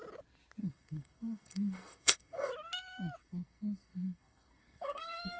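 Adult mother cat meowing: two long, level meows, one about two and a half seconds in and one near the end, with a string of short, low sounds between them and a sharp click about two seconds in.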